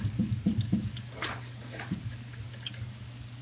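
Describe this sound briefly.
Small clicks and taps from a Goffin's cockatoo moving about on a wooden perch.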